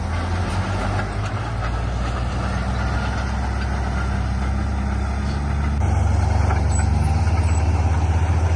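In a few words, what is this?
reversing alarm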